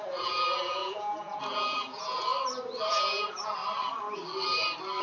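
Men's voices reciting together at a distance, in short phrases that repeat about once a second.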